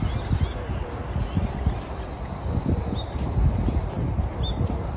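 Outdoor ambience of wind buffeting the microphone, with a steady high-pitched insect drone and two short bird chirps about three and four and a half seconds in.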